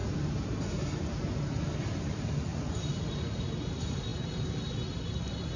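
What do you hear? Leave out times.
Steady low rumbling background noise.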